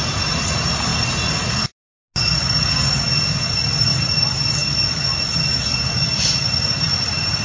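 Steady outdoor background noise: a low rumble under a constant high-pitched whine, broken by a brief dropout to silence about two seconds in.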